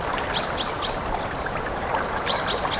Vyzuonos, Lithuania, river Vyzuona - river Vyzuona
springy flow of Vyzuona river
28 March, ~17:00